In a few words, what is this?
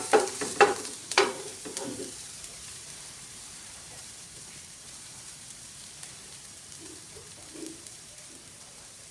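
frying pan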